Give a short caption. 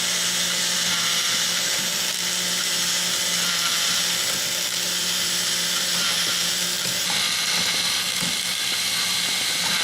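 Electric K'nex motor driving the plastic gears and rotating centre of a K'nex ball-machine lift: a steady whirring clatter of plastic parts.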